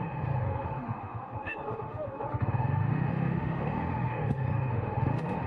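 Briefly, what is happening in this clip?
Motorcycle engine running close by, its pitch rising and falling as the throttle is worked.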